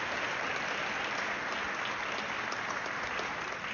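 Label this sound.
audience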